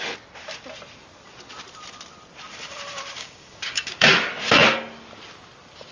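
Two loud scraping swishes about half a second apart, about three and a half seconds in: a plastic scoop digging into feed in a galvanized steel trash can. A light clank right at the start comes from the can's metal lid.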